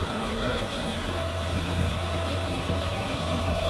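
Turbocharged six-cylinder engine of a sand drag pickup idling steadily, with a thin steady whine that grows stronger in the second half.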